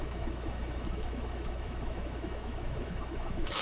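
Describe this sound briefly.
Small handling sounds at a desk: a few faint light clicks.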